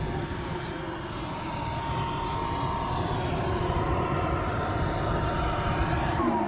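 Small gas turbine of a radio-controlled L-39 Albatross model jet idling with a steady whine as it taxis. Near the end the whine starts falling in pitch as the turbine winds down.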